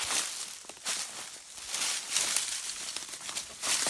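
Footsteps crunching through dry leaf litter on a steep slope, an uneven run of crackly crunches roughly one or two a second.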